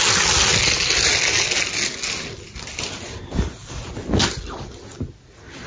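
Clear plastic poly bag crinkling as a folded T-shirt is taken out of it, the rustling fading after about two and a half seconds. Then a couple of short soft knocks and fabric rustles as the shirt is handled and laid flat.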